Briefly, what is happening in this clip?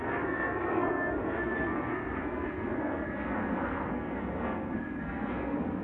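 Jet airliner passing high overhead.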